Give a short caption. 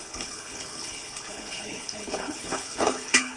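Sliced shallots, green chillies and freshly added curry leaves sizzling in hot ghee and oil in a metal pot, stirred with a spoon.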